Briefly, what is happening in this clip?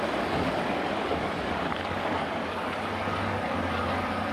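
A steady rushing noise over the low, steady hum of the Cat 390D demolition excavator's diesel engine running.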